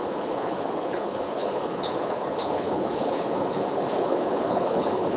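Handheld gas kitchen torch burning with a steady, even hiss as its flame sears a fish fillet on a metal tray.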